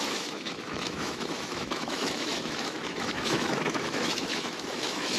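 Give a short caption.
Electric mountain bike running downhill over loose gravel and rock: a steady crunch of tyres with frequent knocks and rattles from the bike.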